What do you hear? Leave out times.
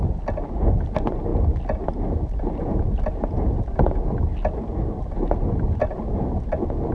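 Wind buffeting the microphone, a steady low rumble, with frequent small clicks and knocks throughout.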